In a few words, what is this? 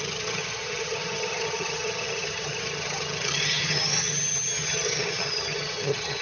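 engine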